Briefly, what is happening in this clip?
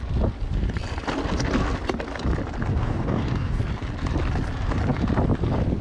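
Wind buffeting the microphone as an Orbea Oiz mountain bike descends a loose gravel trail at speed, with the tyres crunching over stones and the bike rattling in short clicks throughout.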